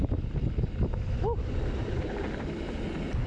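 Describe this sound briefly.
Mountain bike riding over rough ground: a continuous loud rattle of tyres, chain and frame with wind buffeting the microphone, and a few brief squeaks.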